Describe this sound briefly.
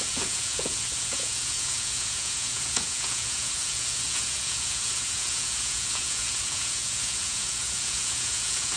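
Chuck steaks with butter sizzling steadily on an ultra-thick griddle over a Weber kettle grill.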